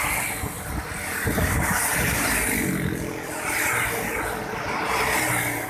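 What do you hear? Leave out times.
Motor vehicle traffic.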